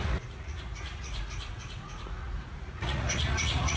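Finlayson's squirrel (variable squirrel) calling for a mate: a rapid series of sharp, high chirps, about six a second. The calling breaks off about half a second in and starts again near the end.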